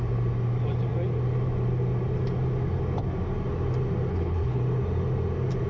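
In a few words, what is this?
aircraft engine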